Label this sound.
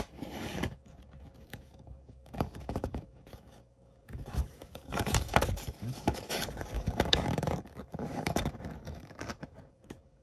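paper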